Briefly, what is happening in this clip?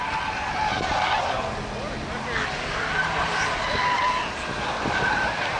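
Two Porsche twin-turbo V8s, a Cayenne Turbo and a Panamera Turbo, accelerating flat out down a runway in a drag race. Their engines rise in pitch and grow steadily louder as the cars close in.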